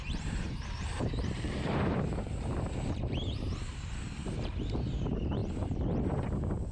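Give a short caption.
Wind buffeting the microphone, the loudest sound throughout, over the thin whine of a brushless electric RC car motor rising and falling again and again as the car speeds up and slows on asphalt.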